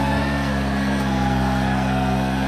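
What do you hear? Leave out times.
Hangcha rough-terrain forklift's engine revving as it drives over rough ground. It eases off briefly.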